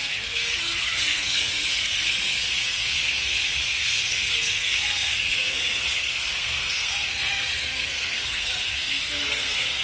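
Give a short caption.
Steady, high-pitched drone of an insect chorus, holding at an even level without a break.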